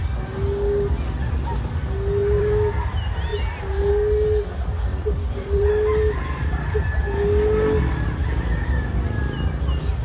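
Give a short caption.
Emerald dove cooing.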